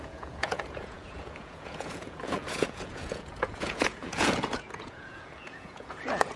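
Goats moving about: irregular knocks and scuffs of hooves, with a louder cluster of scuffling about three and a half to four and a half seconds in.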